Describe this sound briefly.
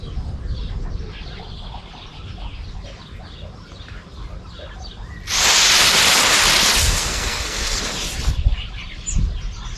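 Two clip-on fireworks igniters fired together.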